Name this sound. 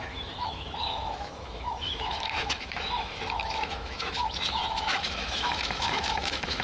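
birds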